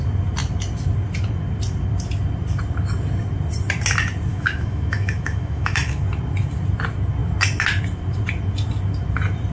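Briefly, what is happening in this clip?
Plastic LEGO Duplo bricks being handled and pressed together, giving scattered, irregular short clicks and knocks.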